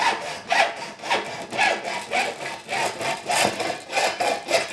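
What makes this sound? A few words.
hacksaw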